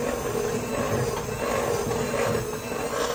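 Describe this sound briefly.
Electric hand mixer running steadily, its beaters whipping cream cheese frosting thickened with powdered sugar in a stainless steel bowl.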